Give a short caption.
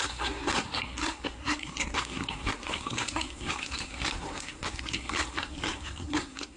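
Close-miked chewing and slurping of spicy malatang noodles and broth with coriander kimchi: a steady run of quick wet clicks and crunches.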